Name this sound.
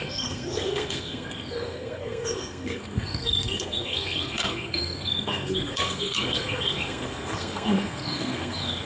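bird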